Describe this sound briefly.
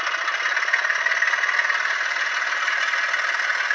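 Sound decoder in an N gauge Class 25 model playing a recorded Sulzer diesel engine through a tiny sugar-cube speaker, thin with almost no bass.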